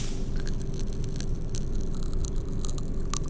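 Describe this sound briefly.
Grape Kool-Aid popping candy crackling in the mouth: small sharp pops at irregular intervals.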